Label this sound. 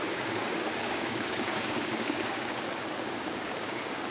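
stream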